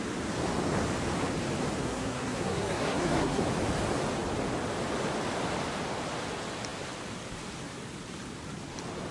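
Ocean surf washing onto a beach: a steady rush that swells to its loudest about three and a half seconds in and then eases off.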